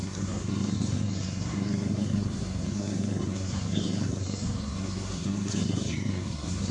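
A few short, high squeaks from young macaques wrestling, over a steady low mechanical hum.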